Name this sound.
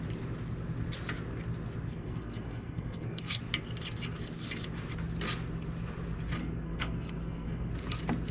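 hand tools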